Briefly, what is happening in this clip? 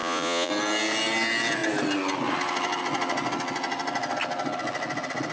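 Small motorcycle or scooter engine passing by: its buzz gets louder and rises in pitch.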